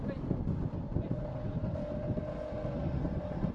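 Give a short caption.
Toyota forklift's engine running as it carries and moves a heavy log slab, with people's voices in the background.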